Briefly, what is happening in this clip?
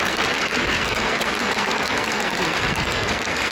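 Crowd applauding steadily, many hands clapping with a few sharper individual claps standing out.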